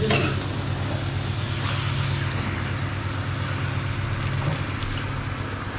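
Chicken pieces frying in a pan, a steady sizzle over a low steady hum, with one sharp knock about a third of a second in.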